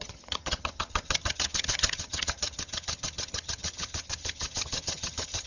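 Paper spice sachet being shaken and tapped to pour out ground spice: a fast, even run of crisp papery ticks, about ten a second.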